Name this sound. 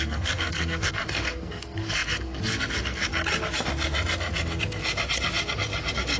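horn grinding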